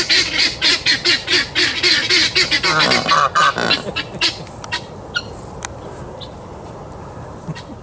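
Cape Barren goose calling in a rapid run of honks, about five a second, louder just before three seconds in and stopping about four seconds in. A few faint clicks follow.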